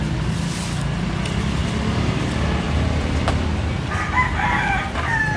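A rooster crowing once, starting about four seconds in, a call of about a second and a half that falls in pitch at the end, over a steady low rumble of street traffic.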